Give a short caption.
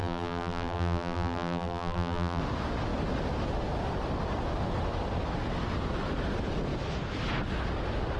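Freefall wind rushing loudly and steadily over a skydiver's helmet-mounted camera microphone.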